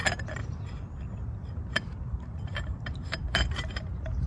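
Scattered light metal clicks and clinks as a clutch-holding tool is worked onto a Yamaha supercharger clutch, metal parts knocking together.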